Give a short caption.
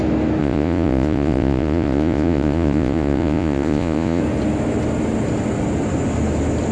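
Volvo B7TL double-decker bus heard from inside on the move: an engine rumble under a steady vacuum-cleaner-like whine from its engine cooling fan.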